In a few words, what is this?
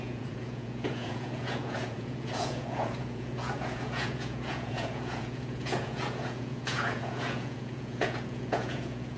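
pots and pans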